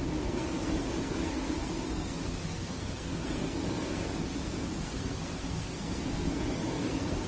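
Steady low hiss of room tone and background noise, with no distinct event.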